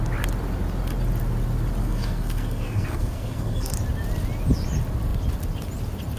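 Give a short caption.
European starlings calling while they feed: scattered short harsh squawks and a few brief gliding whistles, over a steady low rumble.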